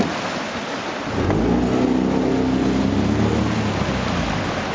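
A small boat's outboard motor running steadily under way, its note wavering slightly, under a constant hiss of water and air rushing past.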